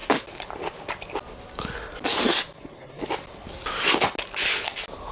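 A man huffing sharp breaths out through an open mouth while chewing a mouthful of satay, panting against the chili heat of spicy satay. Three loud, hissy gusts come about two seconds apart, over fainter mouth noises.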